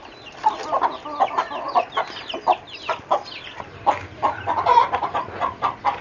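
Chickens clucking with chicks peeping: a steady stream of short clucks, with many thin, high, falling peeps over the top.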